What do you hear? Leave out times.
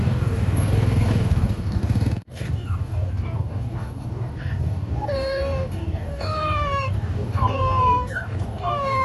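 Busy street-market ambience: motorbike engines running and passing close by, with people's voices mixed in.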